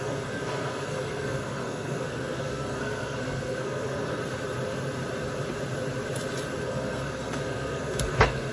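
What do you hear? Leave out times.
Steady mechanical hum of a running kitchen appliance, even throughout.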